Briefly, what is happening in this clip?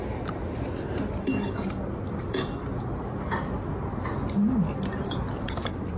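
Metal spoon clinking and scraping against ceramic bowls while eating, in scattered sharp clicks.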